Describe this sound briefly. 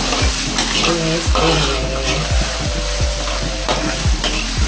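Minced ginger sizzling in hot oil in a wok, with a spatula stirring and scraping it and frequent sharp clicks as it strikes the pan.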